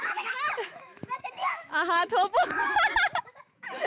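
Young girls' excited high-pitched shouts and calls as they play a chasing game, in several bursts with a short lull about a second in.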